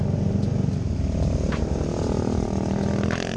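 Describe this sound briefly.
Dual-sport motorcycle engine running while riding.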